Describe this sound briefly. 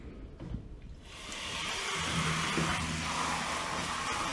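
Tap water running hard into a sink, rinsing a film developing tank.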